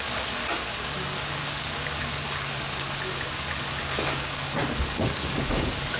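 Breakfast burrito filling of potato and egg frying in a nonstick pan, a faint steady sizzle with a few light clicks.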